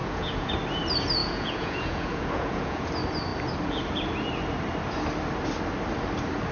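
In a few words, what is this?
birds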